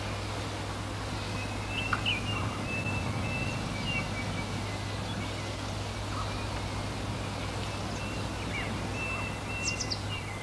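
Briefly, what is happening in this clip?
Outdoor birdsong from small birds.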